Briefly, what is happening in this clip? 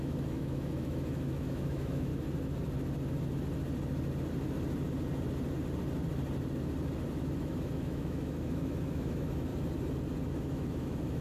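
Helicopter in flight, its rotor and engine running at a steady drone with a strong low hum, heard from inside the cabin.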